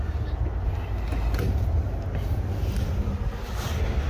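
A single sharp click about one and a half seconds in, the latch of a travel trailer's entry door being opened, over a steady low outdoor rumble.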